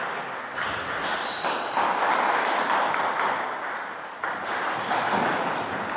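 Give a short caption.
Table tennis rally: the ball clicking in quick succession off the rackets and the table, the hits echoing in a large sports hall.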